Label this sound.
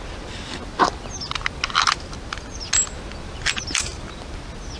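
pistol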